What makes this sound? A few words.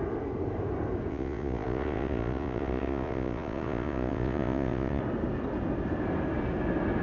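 air rifle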